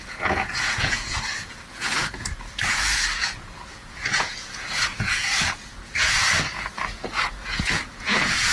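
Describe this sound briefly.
A hand kneading wet, sticky yeast dough in a plastic bowl.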